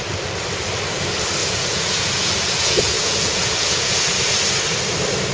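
Ocean surf breaking on the reef and the beach, a steady wash of noise, with wind blowing across the microphone. A brief light tick about two and a half seconds in.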